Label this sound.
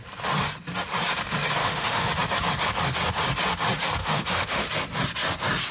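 sponge scrubbing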